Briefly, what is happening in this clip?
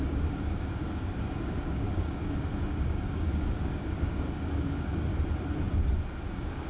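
Steady road and tyre rumble inside the cabin of a moving Jaguar I-Pace electric car, with no engine note.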